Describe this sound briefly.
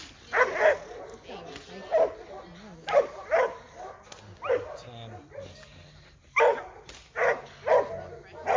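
Seven-month-old Airedale terrier barking repeatedly at the decoy during bite-work agitation, about a dozen short barks, many in quick pairs. A few sharp cracks sound among them.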